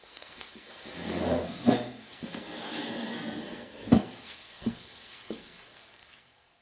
Getting up from the office chair
Chair, Furniture, Office